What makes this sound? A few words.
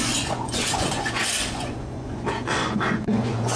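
shower curtain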